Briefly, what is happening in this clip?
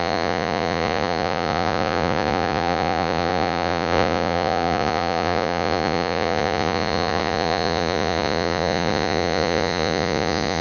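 Acer Dynamic series oil country lathe running with its spindle under power, a steady mechanical run with a thin high whine from the headstock.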